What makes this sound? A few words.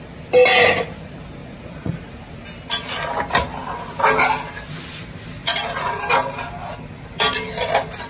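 cooking pan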